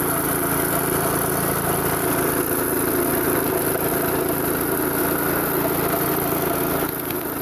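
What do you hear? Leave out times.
Petrol-engine abrasive rail saw running steadily at speed while its cutting disc grinds through a steel rail: a constant engine drone with a high grinding hiss.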